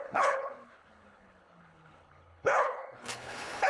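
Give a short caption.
Vacuum cleaner motor running while a dog barks at it, eight sharp barks in all.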